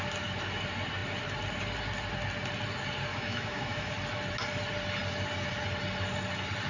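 Steady hum and hiss from a gas stove heating a pot of meatball broth, with a faint steady tone that stops near the end. One sharp click about four and a half seconds in as another meatball is put into the pot.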